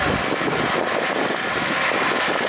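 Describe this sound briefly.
Shantui DH17U-B2 bulldozer's diesel engine running under work, with irregular knocks and clanks.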